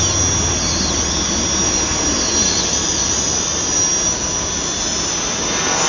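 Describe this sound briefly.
Quadcopter's four brushless outrunner motors (Flyduino 2208, 1100KV) and 8x4.5 carbon-mix propellers buzzing in flight.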